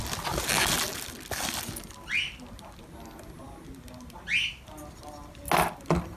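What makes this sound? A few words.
bubble wrap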